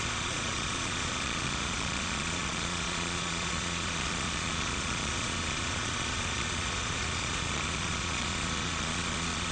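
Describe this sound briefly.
Steady electrical hum with many fixed tones over an even hiss, unchanging throughout: the noise floor of a transfer of silent film footage, with no sound from the scene itself.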